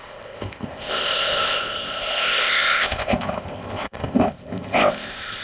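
Clothing rubbing and scraping against a chest-worn phone's microphone as the wearer moves on a rope net: loud scraping for about two seconds starting a second in, then scattered knocks and rustles.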